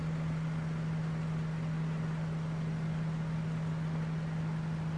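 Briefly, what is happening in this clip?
A steady low mechanical hum that neither rises nor falls.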